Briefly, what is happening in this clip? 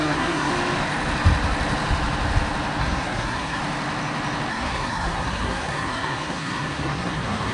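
Diesel genset switcher locomotive running as it moves slowly along the track.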